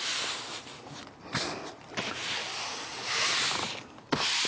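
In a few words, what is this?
canvas rubbing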